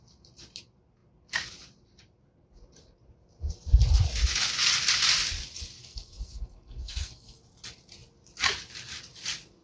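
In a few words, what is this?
pruning loppers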